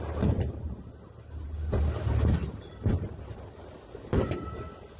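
Sharp bangs from the burning scuba diving boat, the sound of scuba tanks exploding in the fire. There are two in quick succession about half a second in, single bangs at about two and a half and three seconds (the loudest), and another quick pair near four and a half seconds. They sound over a steady hiss of wind and water.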